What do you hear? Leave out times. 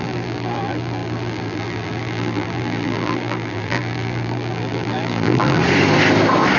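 Toyota FJ Cruiser's 4.0-litre V6 idling at a low crawl, revving up in two rising bursts.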